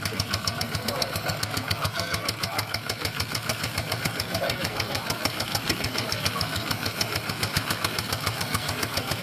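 Small open inboard boat engine running steadily under way, an even rapid knocking beat of about eight strokes a second.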